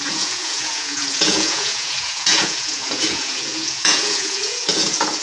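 Pork, potatoes and caldereta sauce sizzling in an oiled wok while being stirred, with a steady hiss and the utensil knocking against the pan about five times, loudest about two and a half and four seconds in.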